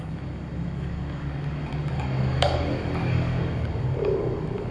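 Small clicks and taps from handling an iced drink in a plastic cup, with one sharp click about two and a half seconds in, over a low steady hum.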